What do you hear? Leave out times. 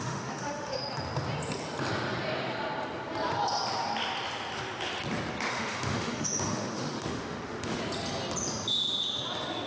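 Basketball game in a large gymnasium: the ball bouncing on the wooden floor again and again, with players' voices calling out across the reverberant hall.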